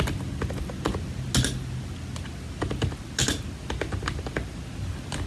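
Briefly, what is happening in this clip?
Continuous typing on an Ajazz DKS100 quiet keyboard.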